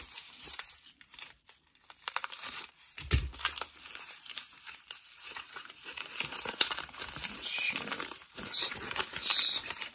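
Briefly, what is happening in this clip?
Plastic bubble mailer crinkling and tearing as it is opened by hand and a paper card envelope is pulled out, in irregular rustles with scattered small clicks.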